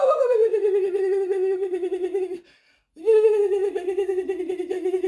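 A woman's voice in two long, trembling wordless cries, each sliding down in pitch and then held, the second starting about three seconds in.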